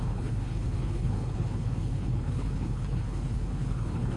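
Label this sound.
machine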